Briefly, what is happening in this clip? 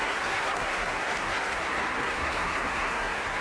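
A short hush.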